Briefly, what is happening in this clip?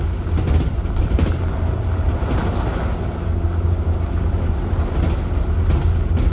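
Cabin sound of an Alexander Dennis Enviro400 double-decker bus (E40D chassis) on the move.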